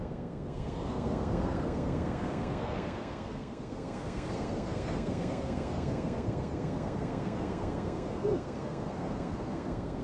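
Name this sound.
ocean waves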